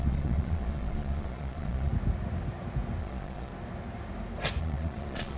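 A steady low rumble, with short sharp hissing sounds about a second apart starting near the end.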